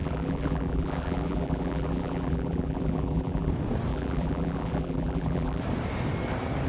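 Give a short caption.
Straight-piped BMW E36 M3 inline-six at full throttle, accelerating hard from a rolling start, heard from inside the car with heavy wind buffeting on the microphone.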